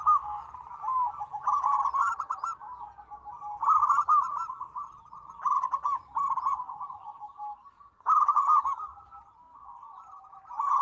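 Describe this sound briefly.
Several zebra doves (perkutut) cooing together: rapid staccato cooing phrases follow one another and often overlap, with only brief gaps.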